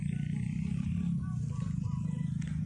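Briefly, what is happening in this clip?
Wind buffeting the microphone: a steady, fluttering low rumble, with faint voices in the background.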